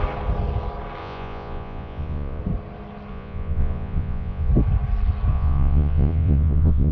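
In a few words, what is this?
microlight engine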